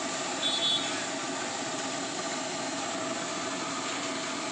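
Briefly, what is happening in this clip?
Jalebi frying in a wide pan of hot oil: a steady sizzle of bubbling oil around the batter coils.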